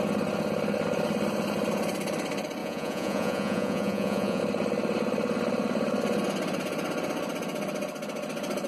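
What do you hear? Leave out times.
Scroll saw running steadily, its blade cutting through a thin board along a paper pattern, with a few small dips in level as the piece is turned.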